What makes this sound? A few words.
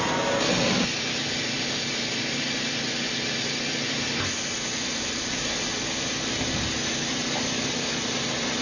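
machining center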